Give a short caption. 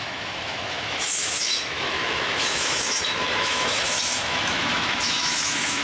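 Class 50 diesel locomotive with its English Electric V16 engine running loud as it passes, hauling a train of coaches.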